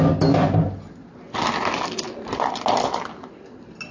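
Ice cubes being handled and put into glass tumblers of cold tea: irregular rustling and clinking, with one sharp clink about three seconds in.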